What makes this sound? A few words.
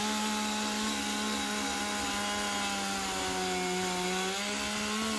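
chainsaw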